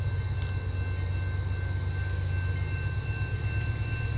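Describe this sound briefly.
Canadian Pacific diesel locomotives approaching, a low engine rumble growing steadily louder, with steady high-pitched tones over it throughout.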